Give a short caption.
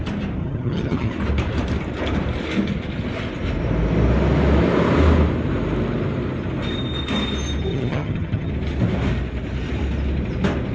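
Automated side-loader garbage truck's diesel engine running as its hydraulic arm lifts, dumps and sets down a cart.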